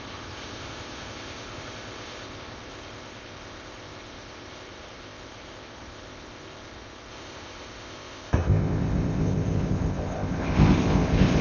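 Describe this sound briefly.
Ocean surf.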